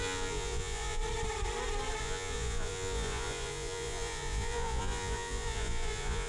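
Electric motors and propellers of a Fox 2300 model glider converted to VTOL, running as one steady whine that wavers slightly in pitch, with wind rumbling on the microphone.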